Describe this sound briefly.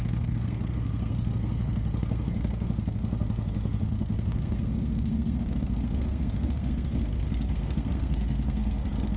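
Harley-Davidson bagger's V-twin engine idling steadily.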